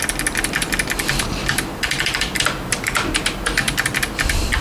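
Computer keyboard typing: a fast, irregular run of soft key clicks, with a brief pause about one and a half seconds in.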